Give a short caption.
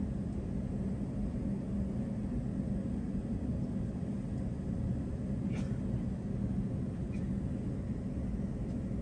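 Steady low rumble and hum inside an airliner cabin as the plane is pushed back from the gate.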